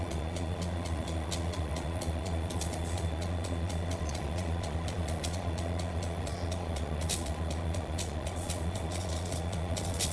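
Diesel locomotives, an EMD SD40-2 and a GP15-1, running at low speed through a grade crossing with a steady low engine rumble. A rapid, even ticking repeats about three times a second over the rumble.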